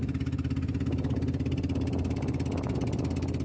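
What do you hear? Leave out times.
Small boat engine running steadily at cruising speed, with water splashing and rushing along the hull as the boat cuts through choppy waves.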